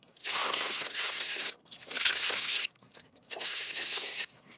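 Three long hand strokes of an abrasive pad scrubbing along a wet carbon-steel knife blade, a scratchy hiss with pauses between strokes, as the blade is polished.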